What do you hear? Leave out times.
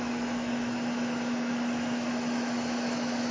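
Chicago Electric heat gun running from a cold start: its blower motor gives a steady, loud hum over rushing air.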